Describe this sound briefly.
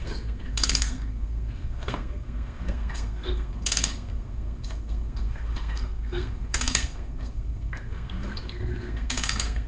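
Socket wrench on an LS V8's crankshaft bolt as the engine is turned over by hand in short strokes.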